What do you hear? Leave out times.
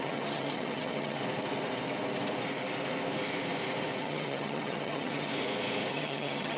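Atlas 10-inch metal lathe running steadily, its tool bit taking a cut along the nose taper of a 3C collet blank.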